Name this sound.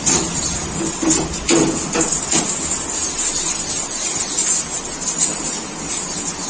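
refrigerator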